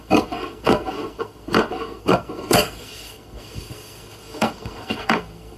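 Scissors cutting through knit fabric: a run of sharp blade snips, the loudest near the middle, then a short pause and two more snips near the end.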